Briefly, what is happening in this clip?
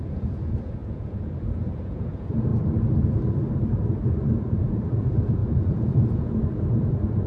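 Road noise inside a moving car's cabin.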